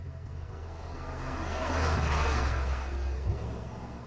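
A vehicle passing by. Its engine and tyre noise swell to a peak about two seconds in and then fade away. There is a short knock near the end.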